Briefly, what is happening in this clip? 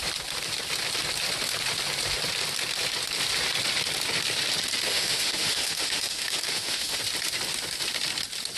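Wintry precipitation of snow and graupel pattering.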